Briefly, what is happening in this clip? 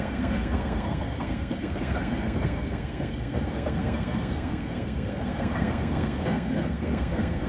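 Freight train's steel-wheeled coal hopper cars rolling steadily past, their wheels clattering over the rail joints.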